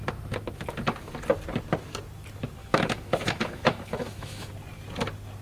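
Scattered clicks and plastic knocks as a car's dashboard side trim panel is pried and pulled loose by hand, with a quick run of sharper snaps about three seconds in, over a steady low hum.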